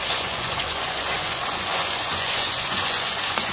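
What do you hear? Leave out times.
Onion-tomato masala with boiled chickpeas frying in oil in a karahi: a steady crackling sizzle.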